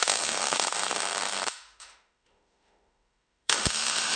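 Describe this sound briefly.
Abrasive rasping and rubbing, as in filing or sanding a workpiece.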